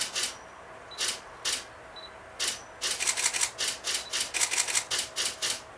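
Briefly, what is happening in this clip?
Camera shutters clicking: single shots and pairs.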